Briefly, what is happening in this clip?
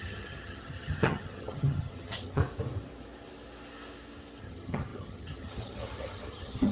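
Kitchen clatter.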